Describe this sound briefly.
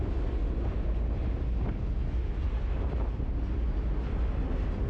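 Freight train rolling: a steady, loud rumble of the cars and wheels on the rails, with some clickety-clack.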